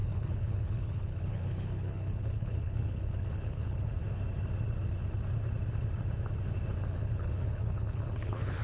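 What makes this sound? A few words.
motorcycle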